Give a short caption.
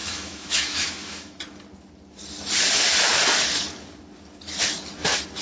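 Shredded paper packing rustling and crinkling as handfuls are scooped and lifted out of a cardboard box, in irregular bursts with short pauses, and a few sharp clacks.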